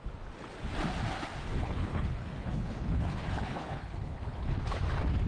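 Sea waves washing on a beach, with strong wind buffeting the microphone. The surf swells twice, about half a second in and again near the end.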